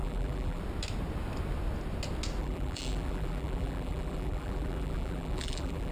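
A handful of short metal clicks and taps as a hand tool works among the valve gear of a 2001 Suzuki GSX-R 750 cylinder head, the sharpest about two and a half seconds in.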